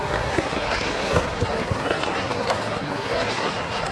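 Steady outdoor background noise of wind and lake water at the shoreline, with a few faint knocks from handling, the clearest about one and a half seconds in.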